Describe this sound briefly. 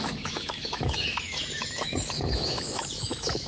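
Wild boar moving in a muddy wallow: irregular wet squelches and splashes of mud and water, with a few heavier thuds of its trotters in the mud, three of them stronger.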